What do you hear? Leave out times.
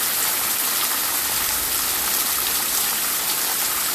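Heavy hurricane rain pouring steadily on grass and pavement, with short low rumbles from wind gusts now and then.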